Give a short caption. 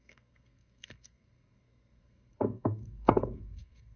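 Items being set into a glass baking dish of clear slime: scattered taps, knocks and rustles.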